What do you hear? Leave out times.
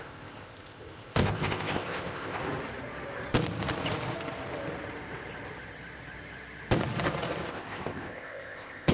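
Fireworks salute.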